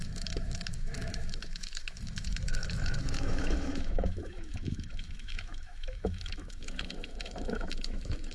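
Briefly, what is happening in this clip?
Underwater sound recorded through a camera housing while a spearfisher swims over seagrass: a steady rushing of water with faint crackling.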